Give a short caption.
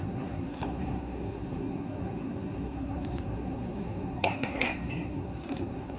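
A metal spoon stirring creamy macaroni salad in a plastic tub.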